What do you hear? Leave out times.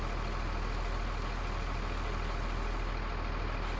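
A 2000 Freightliner FL70 water truck's diesel engine running steadily at idle.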